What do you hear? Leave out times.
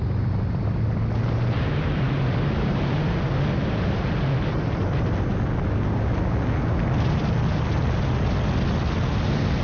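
Wind rushing and buffeting over an exterior-mounted microphone as a Subaru WRX wagon drives at road speed.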